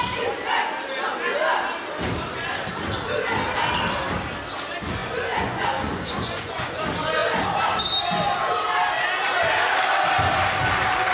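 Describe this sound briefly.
A basketball dribbled on a gym's hardwood floor, its bounces thudding repeatedly, over a steady babble of spectators' and players' voices echoing in a large gym.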